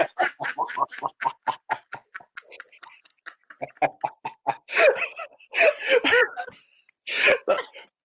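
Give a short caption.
Hearty laughter from a man and a woman over a video call. A loud burst comes first.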